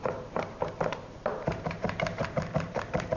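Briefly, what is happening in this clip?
Chef's knife mincing garlic on a wooden cutting board.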